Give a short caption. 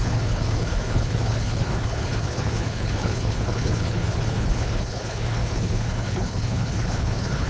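1981 Jeep CJ7's engine idling steadily, heard close up in the open engine bay. It is running smoothly on its first start of the season, sounding "pretty good".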